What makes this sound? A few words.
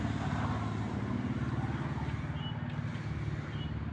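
motorcycle engine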